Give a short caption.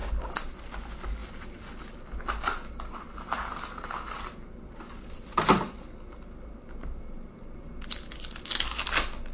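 Crinkling and tearing of wrapper as a hockey card hobby box is cut open and a foil card pack is torn open.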